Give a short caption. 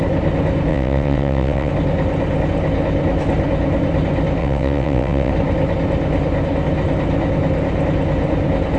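Engine of a MAN NG313 articulated city bus running steadily, heard inside the passenger cabin as an even hum that holds one pitch without revving up or down.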